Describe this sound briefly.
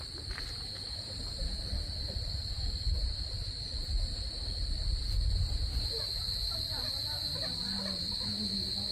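Insects chirring in a steady, continuous high trill.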